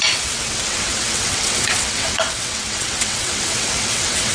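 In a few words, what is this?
serving spoon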